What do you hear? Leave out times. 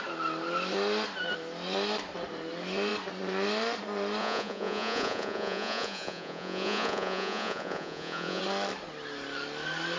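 Car burnout.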